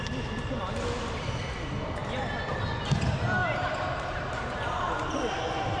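Badminton rally in a large, echoing hall: sharp racket-on-shuttlecock hits, the loudest about three seconds in, with brief sneaker squeaks on the court floor. Voices chatter in the background.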